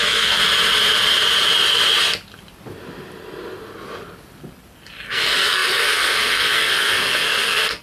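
Two long draws on a dual-coil rebuildable dripping atomizer fired on a mechanical box mod, each a steady hiss of about two and a half seconds with a quiet pause between.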